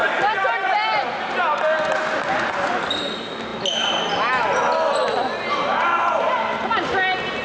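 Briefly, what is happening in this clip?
Basketball play on a hardwood gym floor: the ball dribbling, short high sneaker squeaks, and players and spectators calling out and talking throughout, echoing in a large gym.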